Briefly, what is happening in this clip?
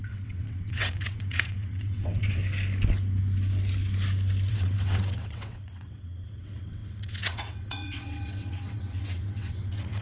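Intermittent crinkling and rustling, like plastic or paper being handled.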